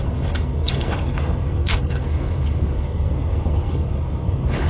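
Soft handling sounds of crochet work and yarn: a few faint rustles and light clicks scattered over a low, steady room hum.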